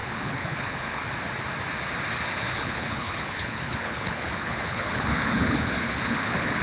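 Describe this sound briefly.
Freezing rain and ice pellets coming down steadily with an even hiss.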